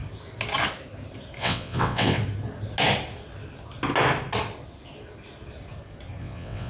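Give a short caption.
Irregular clicks and knocks of small plastic and metal parts being handled and snapped into place on a Stihl MS210 chainsaw during assembly.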